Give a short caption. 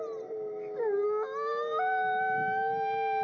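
Gray wolf howling in long, drawn-out notes.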